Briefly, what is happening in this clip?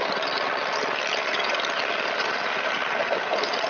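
Helicopter flying low overhead: steady rotor and engine noise that holds at the same level throughout.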